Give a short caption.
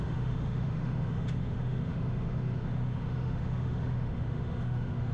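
Semi truck's diesel engine running steadily at low speed, a low drone.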